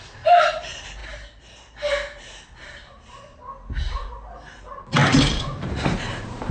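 A man's roar cuts off right at the start, followed by a woman's short frightened gasps and sobs. Later comes rustling with soft low thumps as she drops down onto a sofa.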